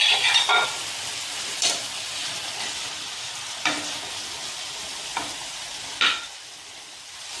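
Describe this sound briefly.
Pork hocks frying in a reduced adobo sauce in an aluminium wok, with a steady sizzle. Tongs and a metal spoon scrape and clink against the pan now and then.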